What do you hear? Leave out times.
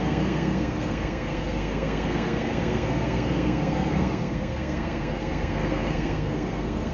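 Cabin sound of a MAN NG313 articulated city bus on the move: a steady engine drone with road noise.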